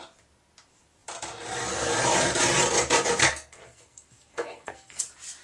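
Arm of a guillotine paper cutter slicing through a sheet of printed paper: a rasping cut lasting about two seconds, with light paper-handling taps and rustles before and after.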